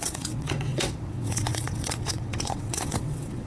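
Scissors cutting open a small clear plastic bag, with the thin plastic crinkling and crackling irregularly as it is handled.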